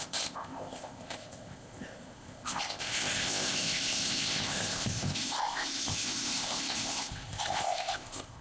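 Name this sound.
kitchen tap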